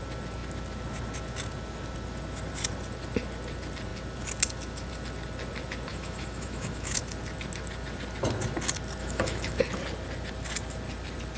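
Guinea pig biting and crunching a raw carrot held out to it by hand: sharp, crisp crunches at uneven intervals, every second or two.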